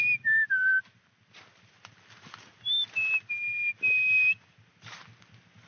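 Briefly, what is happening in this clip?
A man whistling a bird call through pursed lips to lure birds. There are four short phrases, each starting on a high note and settling into a few held, slightly lower notes. One phrase falls in steps.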